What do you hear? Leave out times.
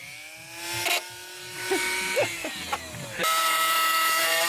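Dremel rotary tool with a cut-off wheel cutting carbon fiber: a high motor whine that rises as it spins up and sags and recovers under load.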